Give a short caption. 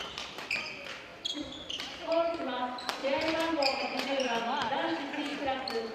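Badminton play in a gym hall: sharp cracks of rackets striking the shuttlecock and short squeaks of court shoes on the wooden floor, over and over.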